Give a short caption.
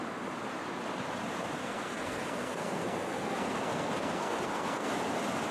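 Small waves breaking and washing up a sand beach.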